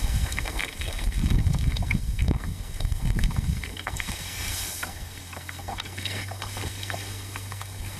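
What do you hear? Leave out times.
Wind buffeting the microphone in an open wooden rowboat on a lake, in strong irregular low gusts, with water noise around the boat.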